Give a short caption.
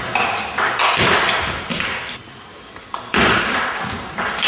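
Table tennis ball clicking rapidly off the bats and the table in a rally, with hall echo.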